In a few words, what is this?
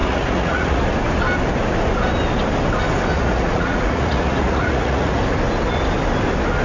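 bird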